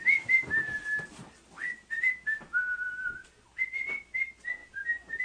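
A person whistling a tune: runs of short notes broken by two longer, lower held notes, with a few faint knocks as he moves.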